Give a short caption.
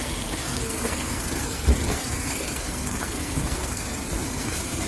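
City street ambience: a steady low hum of traffic.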